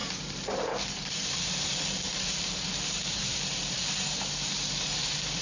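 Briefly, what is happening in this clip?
Daikon radish, carrot and pork belly sizzling in a hot non-stick pan while being stirred with a wooden spatula, which knocks against the pan several times.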